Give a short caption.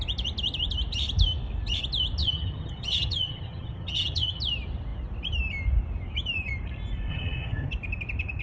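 Mockingbird singing a long, unbroken run of varied phrases, mimicking other birds. Each phrase is a quick series of the same note repeated several times before it switches to a new one, over a low steady rumble.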